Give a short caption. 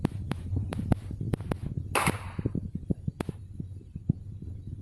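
Pistol shots on a firing range.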